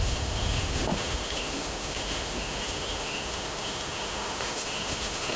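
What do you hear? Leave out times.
Occasional knocks and scrapes of a stick working the hot coals in a smoking earth-oven pit, over a continuous run of short, high chirping calls.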